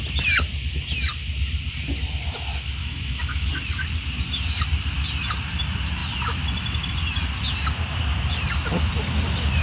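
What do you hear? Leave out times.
Domestic hens clucking softly with short calls, among scattered light taps, over a steady low hum.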